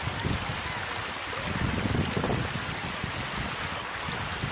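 Shallow sea water washing and swirling over a rocky shelf, with wind rumbling on the microphone.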